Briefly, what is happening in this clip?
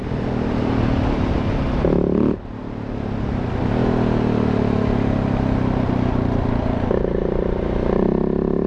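Big-bore KTM 690 single-cylinder engine under way, pulling hard.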